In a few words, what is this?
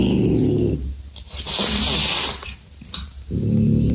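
cat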